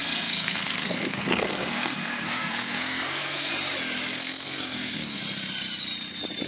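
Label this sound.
quad bike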